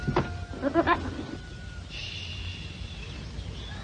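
A goat bleating once, faintly, a short wavering call about a second in.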